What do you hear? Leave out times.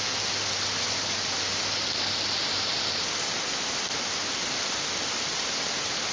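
Steady rain falling.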